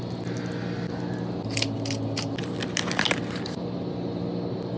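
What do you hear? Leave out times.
Bread knife sawing through a crusty baguette on a wooden board.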